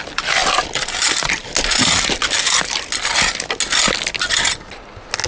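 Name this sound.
dry branches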